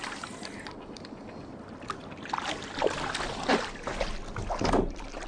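A hooked bass thrashing and splashing at the water's surface beside a small boat as it is reeled in. The splashes are irregular and grow louder from about halfway through.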